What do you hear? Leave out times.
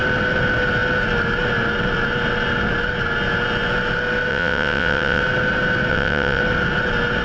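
Micro sprint car's motorcycle engine running hard at high revs, heard from the cockpit, its pitch held nearly steady with small rises and dips through the turns.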